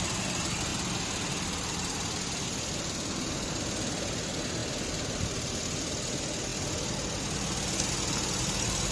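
Nissan Pathfinder's V6 engine idling steadily, heard from the open engine bay with the hood up.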